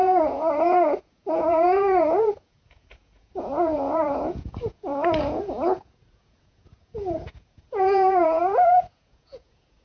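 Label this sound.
baby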